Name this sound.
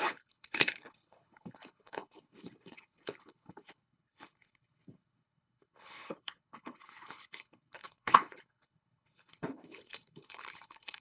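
card packaging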